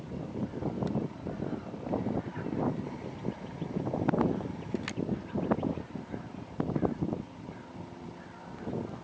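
Wind on the microphone and handling noise from a handheld camera: irregular rumbles, bumps and rustles.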